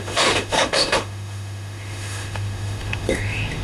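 A knife and a glass bowl clinking and clattering on a counter: a quick run of knocks in the first second or so, then a few lighter clicks.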